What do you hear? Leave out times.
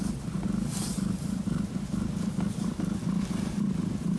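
A heavily pregnant domestic cat purring steadily and intensely, close to giving birth.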